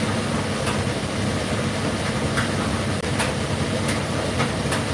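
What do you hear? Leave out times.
Indesit IDC8T3 condenser tumble dryer running: a steady hum from its motor and turning drum, with scattered light clicks throughout.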